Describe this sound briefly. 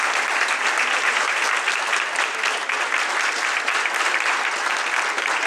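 A crowd applauding.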